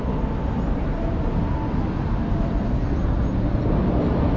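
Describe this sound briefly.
Steady city street traffic noise: a continuous rumble of passing vehicles.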